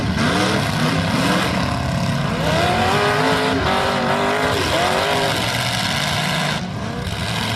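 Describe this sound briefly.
Engines of full-size demolition derby cars running loud, revving up and falling back again and again, with the rough noise of several cars working at once.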